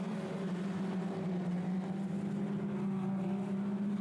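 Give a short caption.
A field of mini stock race cars racing together, their four-cylinder engines making a loud, steady mixed drone. Several engine notes overlap and drift up and down in pitch as the cars accelerate and pass.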